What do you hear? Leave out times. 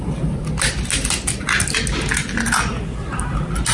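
An egg being cracked into a glass mixing bowl: scattered sharp taps and shell crackles.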